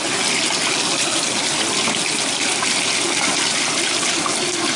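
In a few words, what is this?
water tap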